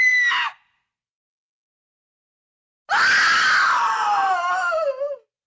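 Two high-pitched human screams with dead silence between them: a short held one that cuts off sharply, then a longer one that falls steadily in pitch.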